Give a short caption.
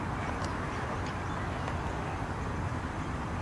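Steady outdoor background noise with a low rumble, like wind on the camera microphone, broken only by a few faint clicks.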